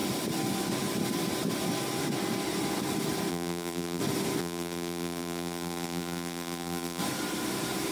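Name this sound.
excavator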